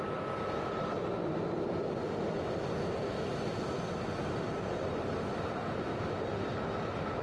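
Several F-35A fighter jets' F135 turbofan engines running at taxi power: a steady jet rush with a faint high whine held above it.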